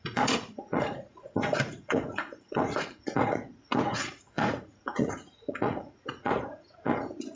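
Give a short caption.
Thick ube halaya mixture cooking in a pan.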